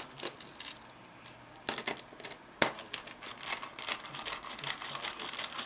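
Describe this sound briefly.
Small T8 Torx screwdriver working the screws out of an HP TC1100 tablet PC's casing: scattered sharp clicks and ticks of metal on metal and plastic.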